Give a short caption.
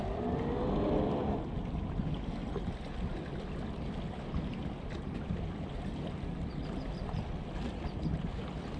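Wind buffeting the microphone and water washing against jetty rocks.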